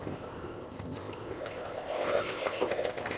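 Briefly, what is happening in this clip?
Traxxas TRX-4 RC crawler driving over rough ground and through grass: uneven electric drivetrain noise, tyres scrabbling and grass brushing, with a few sharp knocks.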